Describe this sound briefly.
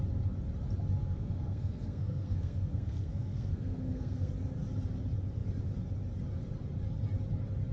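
Steady low rumble of outdoor city background noise, with a faint steady hum above it.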